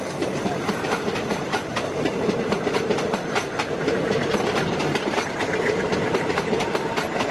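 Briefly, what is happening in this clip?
Twin ALCO diesel locomotives, a WDM3A leading a WDM3D, running under power as they pull a passenger express past.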